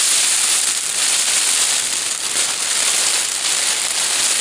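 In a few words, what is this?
space blanket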